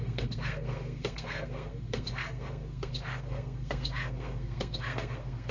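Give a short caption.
Small electric air compressor running steadily while it inflates a freshly patched bicycle inner tube.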